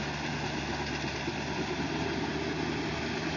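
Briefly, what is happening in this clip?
Kubota tractor's diesel engine running steadily under load while its rotary tiller churns wet paddy mud.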